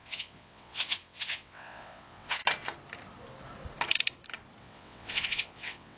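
Socket ratchet clicking in short runs of rapid clicks, five or so runs about a second or more apart, as it turns a 22 mm deep-well socket to unscrew a motorcycle's oil filter adapter.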